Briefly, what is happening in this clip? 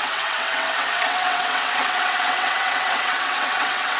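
Clarke Metalworker lathe running under its new inverter-driven three-phase motor, chuck spinning with nothing being cut.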